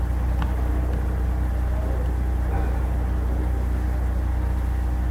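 Steady low electrical hum with a buzz of evenly spaced overtones, carried in the recording. Two faint clicks sound, about half a second in and again near the end.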